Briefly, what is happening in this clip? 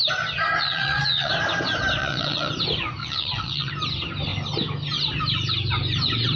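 Chickens clucking over a fast, continuous high peeping from the flock.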